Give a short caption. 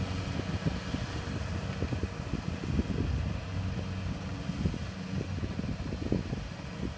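Rice combine harvester's engine running steadily under load as it cuts, a low drone with a steady hum above it, fading somewhat as the machine pulls away.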